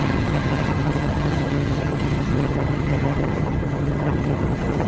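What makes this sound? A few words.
combine harvester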